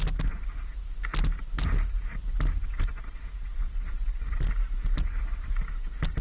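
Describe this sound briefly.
Steady low rumble on a body-mounted action camera's microphone, with irregular sharp knocks and rattles from the mountain bike and the rider's movement on gravel.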